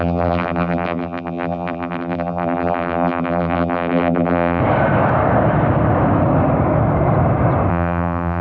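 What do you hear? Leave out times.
A twin-engine business jet with tail-mounted turbofans at takeoff power during its takeoff roll and climb-out. The jet noise.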